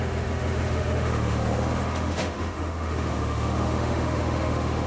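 Tractor diesel engines running steadily under load while one tractor tows another, stuck, out of deep mud. There is one sharp click about two seconds in.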